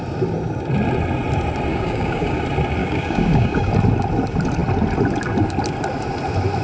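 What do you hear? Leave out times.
Underwater sound heard through a camera's waterproof housing: a steady, muffled low rumble and wash, with faint steady higher tones and scattered small clicks.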